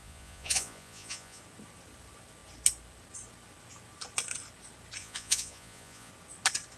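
Scattered faint clicks and light taps of a screwdriver and small plastic parts being handled while a relay board is fitted and screwed into an acrylic housing. The loudest click comes right at the start.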